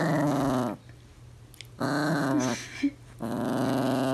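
Small dog growling in three drawn-out grumbles of about a second each while its belly is rubbed.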